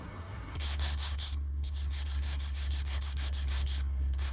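80-grit sandpaper rubbed by hand over body filler on a car's steel front fender, in quick back-and-forth strokes at about six or seven a second. It starts about a second in and breaks off twice briefly.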